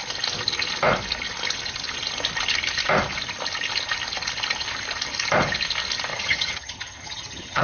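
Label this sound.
water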